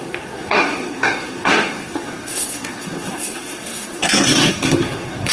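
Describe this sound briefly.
Dishes and cutlery clinking as a dishwasher is unloaded.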